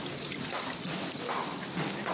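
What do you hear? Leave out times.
Water from a garden hose running over a dog being bathed and dripping and splashing onto concrete, with many small sharp splashes.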